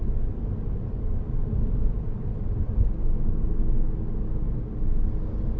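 Steady low road and engine rumble inside the cabin of a Honda Odyssey RB3 minivan driving along a road. A faint steady hum joins about halfway through for a couple of seconds.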